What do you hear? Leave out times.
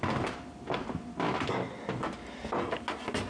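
Irregular knocks, clunks and rustling as things are shifted about in a low kitchen cabinet and a slow cooker is pulled out.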